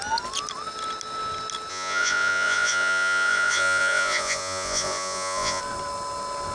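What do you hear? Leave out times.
Scattered clicks and taps of epoxy bottles, tools and wooden ring blanks being handled on aluminium foil while the rings are glued up with two-part epoxy.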